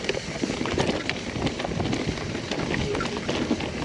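Mountain bike riding down a dirt singletrack trail: a steady rush of knobby tyres rolling over dirt and roots, with frequent clicks and knocks as the bike rattles over bumps.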